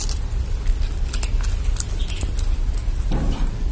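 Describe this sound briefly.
Falcon tearing and pulling at raw quail meat on a leather falconry glove: a few sharp, irregular clicks and snips of beak on flesh and leather.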